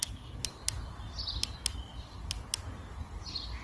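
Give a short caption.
Small birds chirping in quick, short repeated notes throughout, over a steady low rumble on the microphone, with a few sharp clicks.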